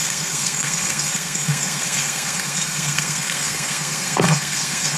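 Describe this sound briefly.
Sparse footsteps of sandals on a dirt garden path.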